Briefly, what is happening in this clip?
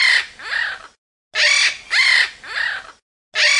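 Blue-and-yellow macaw squawking.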